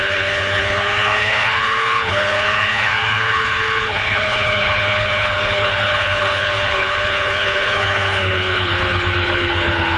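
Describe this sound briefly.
Onboard sound of a carburetted Honda CBR600 F4 inline-four racing at full throttle.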